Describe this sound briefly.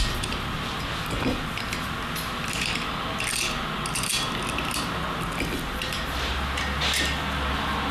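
Winged corkscrew being twisted into the cork of a wine bottle: scattered small metallic clicks and creaks over a faint low hum.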